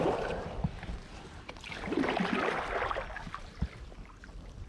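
Kayak paddle strokes in the water beside an inflatable kayak: two swishing, gurgling splashes about two seconds apart, with a few light knocks.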